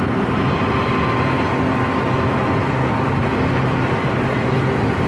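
Union Pacific freight train rolling past: a steady rumble with a low, even diesel drone under it.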